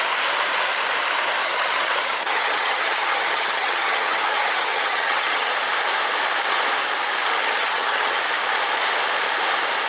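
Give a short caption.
Steady rushing of splashing water, an even hiss with no breaks.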